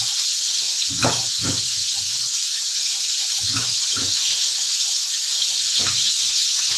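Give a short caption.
Red snapper heads frying in hot oil in a wok: a steady sizzle with scattered pops and crackles.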